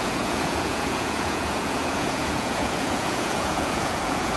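River rapids rushing: fast, shallow water pouring over rock ledges as a steady, even rush of whitewater.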